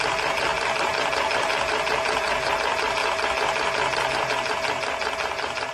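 Rapid, even mechanical clatter of a small wooden blacksmith automaton's mechanism and hammer, with a steady ringing tone underneath; it fades out near the end.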